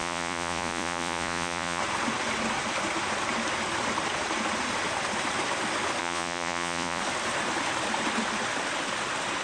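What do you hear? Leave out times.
Stream water running and splashing over rocks in a small waterfall: a steady rushing that does not change.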